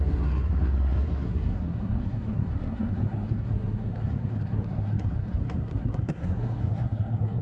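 Outboard motor running steadily as a small skiff moves across the lake, with an even rush of wind and water over the drone. The low drone eases off slightly about a second in.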